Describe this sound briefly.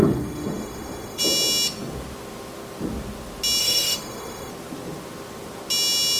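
Piezo whistle chip of a micro:bit countdown timer beeping.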